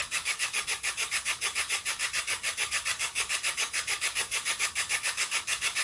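Spirit box sweeping through radio stations: a steady, rapidly chopping static hiss of about seven pulses a second, with no voice coming through.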